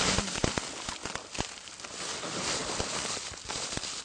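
Irregular rustling and crackling in dry leaf litter, with scattered sharp clicks.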